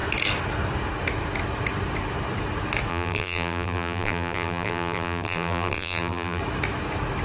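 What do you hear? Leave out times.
Balisong butterfly knife being swung open and closed by hand: an irregular run of sharp, slightly ringing metal clicks and clacks as the handles strike the blade tang and each other and the latch snaps, with a couple of soft rubbing sounds of the hand between them.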